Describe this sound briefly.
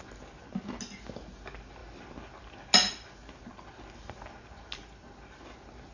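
A metal fork clinking and scraping against a plate a few times.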